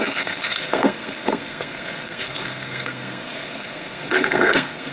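Mostly near silence, with faint rustling in the first second and two light taps a little after four seconds in: paper sheets being handled and set down on a tabletop.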